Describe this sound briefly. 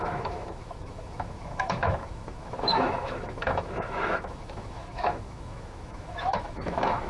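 Plastic toy garbage truck being handled: its rear tailgate and moving parts give a series of irregular plastic clicks, knocks and rattles.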